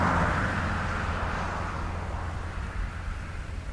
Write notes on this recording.
Train tracks crisscross the landscape around the mine. Here a new road (not on the satellite images, which are 3 years out of date) allow vehicles to pass over them without slowing too much.